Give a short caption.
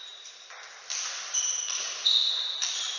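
Plastic table tennis ball struck back and forth in a fast rally.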